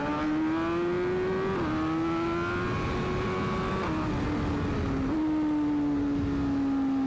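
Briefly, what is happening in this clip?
Sportbike engine pulling hard through the gears.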